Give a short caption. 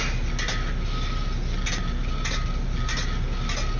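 Stainless steel rolling ball sculpture running: steel balls rolling along wire tracks with frequent metallic clicks and clinks, over a steady low hum.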